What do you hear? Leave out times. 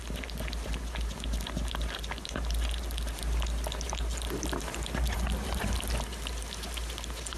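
A cat eating chunks of canned beef from a metal plate, close up: a steady, irregular run of small clicks and smacks from chewing and licking.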